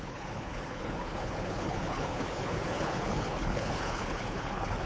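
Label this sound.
ferry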